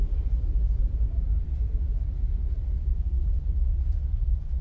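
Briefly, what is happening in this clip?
Steady deep rumble of a passenger ferry's engines and machinery, heard inside the passenger lounge.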